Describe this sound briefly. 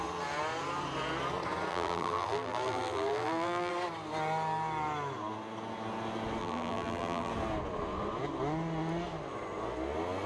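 50cc two-stroke dirt bike engine revving up and down repeatedly while riding, pitch climbing and dropping with each throttle change.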